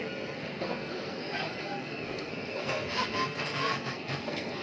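Rumble and wheel noise of the Swarna Jayanti Rajdhani Express, heard from inside a passenger coach as the train comes to a halt at a station.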